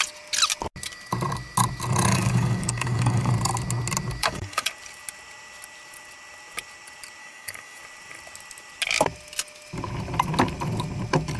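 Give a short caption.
Metal tools and drill-press parts being handled: an adjustable wrench and bolts clinking and knocking against the steel head as it is tightened and reassembled.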